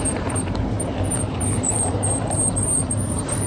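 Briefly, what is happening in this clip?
HO scale model train running along its track.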